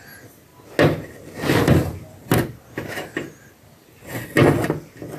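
Metal construction-kit parts of a model truck chassis being handled, giving a series of short knocks and rattles separated by brief quiet gaps.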